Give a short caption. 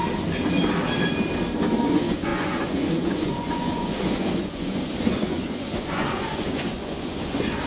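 Cab noise of a 1922 Baldwin 2-8-2 steam locomotive rolling slowly: a steady rumble with irregular clanks and knocks from the running gear and rails.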